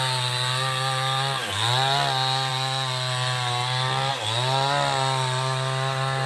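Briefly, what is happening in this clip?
Two-stroke chainsaw running hard, cutting felled tree trunks into short lengths.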